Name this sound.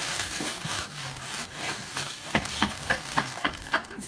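plastic bag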